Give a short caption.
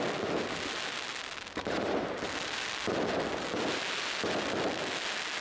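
Consumer fireworks display going off: a dense, almost unbroken barrage of bangs and crackle from aerial bursts.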